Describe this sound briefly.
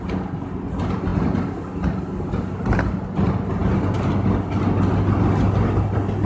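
Inside a car's cabin while driving at speed with the windows partly open: a steady, low engine hum under road and wind noise.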